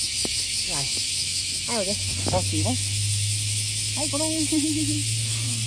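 Steady, high insect chorus filling the background, with a few short swooping vocal sounds near the start, in the middle and near the end, and a low steady hum from about two seconds in.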